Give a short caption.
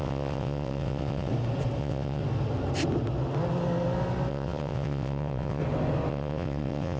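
Car engine and tyre noise heard from inside the cabin while driving.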